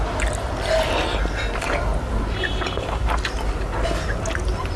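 A person chewing a mouthful of rice and curry, eaten by hand, close to the microphone, with many short mouth clicks throughout.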